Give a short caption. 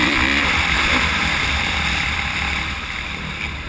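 Motocross dirt bike engine ridden hard on a dirt track, repeatedly revving up under throttle and falling off as the throttle is closed. The pitch rises and falls with each burst.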